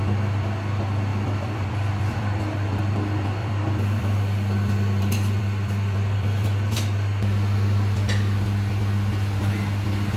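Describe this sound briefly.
Steady electric-motor hum of a lathe holding a truck brake drum.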